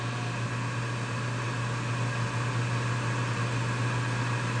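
Gas furnace's draft inducer motor running steadily with a low hum and an airy rush, during the ignition sequence before the burners light.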